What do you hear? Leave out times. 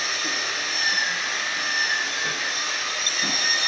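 Steady machine drone with a high, even whine.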